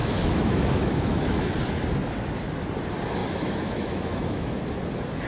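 Ocean surf breaking and washing over jetty rocks, a steady loud rushing, with wind buffeting the microphone.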